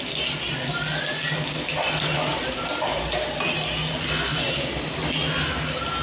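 Chopped garlic sizzling softly and steadily in hot ghee in a steel kadai as it browns.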